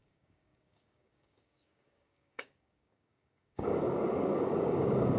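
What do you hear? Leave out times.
A few light metallic clinks of a slotted steel spoon against the crucible in the melt.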